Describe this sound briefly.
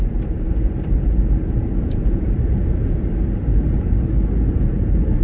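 Car engine and tyre noise heard from inside the cabin while driving, a steady low rumble.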